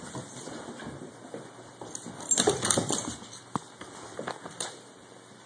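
Dachshunds playing on a hardwood floor: scattered scuffling and sharp clicks of claws on the wood, with a louder scuffle about two and a half seconds in.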